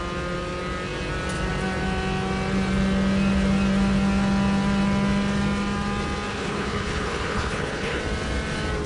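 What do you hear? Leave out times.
In-car sound of a B-Spec subcompact race car's four-cylinder engine under hard acceleration.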